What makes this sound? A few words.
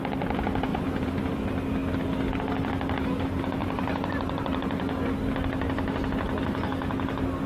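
machine gun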